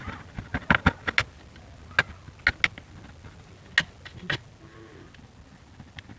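Sharp, short clicks and snips from scissors cutting and hands handling a flattened sheet of thin aluminium drink can, about ten in the first five seconds, with one or two more near the end.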